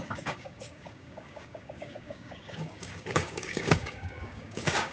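A quick run of short bird calls in the first couple of seconds, then several sharp knocks from a blade cutting up a plucked chicken and a stone crushing spices on a grinding slab.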